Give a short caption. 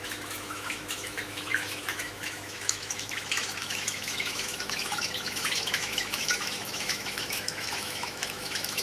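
Water running down an Azul Macaubas quartzite fountain column and splashing into its stone basin: a steady, dense trickle of fine drips, with a faint steady low hum underneath.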